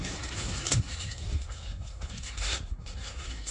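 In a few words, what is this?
plastic bag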